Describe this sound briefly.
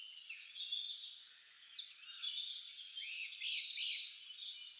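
A dense chorus of small songbirds chirping and trilling in quick, high notes, sounding thin with no low end.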